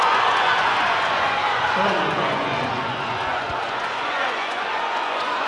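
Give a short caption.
Live high school basketball game in a large gym: steady crowd chatter and shouting, with a basketball being dribbled on the hardwood.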